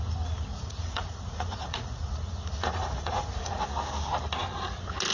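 Knitting needles clicking together at an irregular pace as stitches are knitted, with a few sharp clicks and the strongest one near the end, over a low steady hum.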